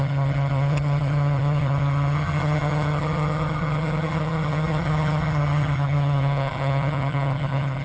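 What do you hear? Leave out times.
Motorcycle engine heard close up from the bike, running steadily while riding, its note shifting down and back up with throttle through the bends.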